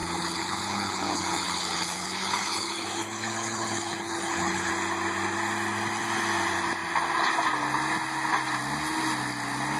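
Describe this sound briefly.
John Deere compact track loader's diesel engine running hard under load, its pitch dipping and recovering again and again as it lugs while clearing trees and brush.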